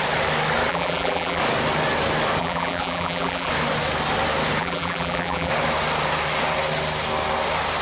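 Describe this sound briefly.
Helicopter setting down on its pad and running on the ground with the rotor turning: a loud, steady turbine-and-rotor drone with a low hum underneath.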